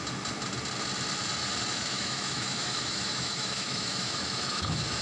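Kobelco SK200 excavator's diesel engine running steadily under load with its hydraulics working, as it holds a large HDPE pipe on a chain. There is a dull thump near the end.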